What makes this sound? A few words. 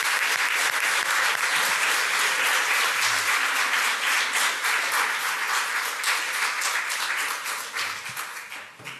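applause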